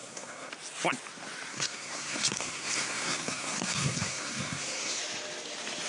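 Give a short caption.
A dogsled pulled by two Siberian huskies gliding over fresh snow, a steady hiss of runners and movement.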